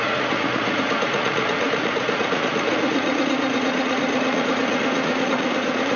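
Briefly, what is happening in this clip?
Metal lathe running a turning cut on a spur gear held on a mandrel, the tool skimming the tops of a couple of its teeth.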